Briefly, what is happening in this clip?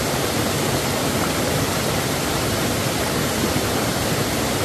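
A waterfall and the small cascade at its foot pouring over rocks: a steady, even rush of falling water that does not change in level.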